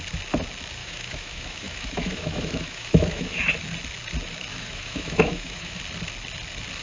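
Steel ruler being moved and set down on a craft cutting mat while card stock is marked with a pencil: a few light knocks, the loudest about three seconds in, with some soft scraping.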